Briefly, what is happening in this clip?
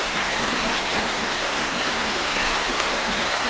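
Steady rain falling, an even hiss with scattered drop ticks and a couple of sharper taps.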